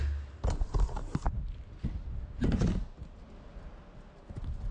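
A series of sharp clicks and knocks, with one loud thump about two and a half seconds in.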